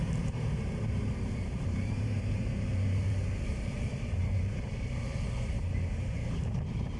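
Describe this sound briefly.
Motorcycle engine running under way, with wind noise on the microphone.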